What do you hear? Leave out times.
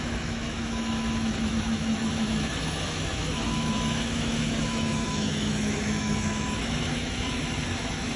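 Avidbots Neo robotic floor scrubber-dryer running, its motors giving a steady whirring hum.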